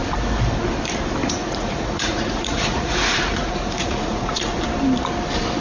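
A person chewing a mouthful of loaded nachos close to the microphone: scattered soft crunches and wet mouth clicks, the sharpest a little over one and a half seconds in.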